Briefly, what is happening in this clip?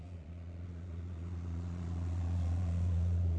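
A line of buses driving past one after another. Each pass is a swell of engine and tyre noise that rises and fades, over a low engine drone.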